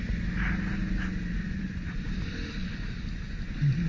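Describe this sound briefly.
ATV engine running on a trail, its pitch rising and falling as the throttle is worked.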